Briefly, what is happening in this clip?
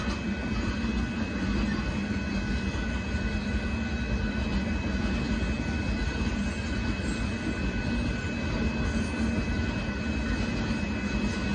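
Union Pacific freight train cars rolling steadily past, a continuous rumble of steel wheels on rail.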